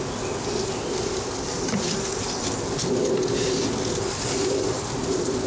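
Honeybees buzzing in a steady, wavering hum around an opened top bar hive, with a single knock of wooden top bars being handled about two seconds in.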